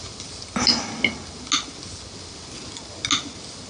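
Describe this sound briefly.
A few short, sharp clicks in a quiet room.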